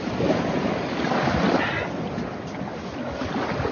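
Small sea waves washing onto a sandy shore, with wind buffeting the microphone.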